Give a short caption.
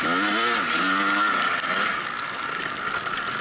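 Dirt bike engine being ridden.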